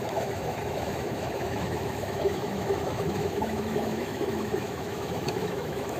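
Steady outdoor background noise with a faint, even hum underneath and no distinct event.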